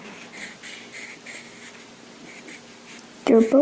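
Pencil sketching on paper: faint, short scratching strokes, about three a second.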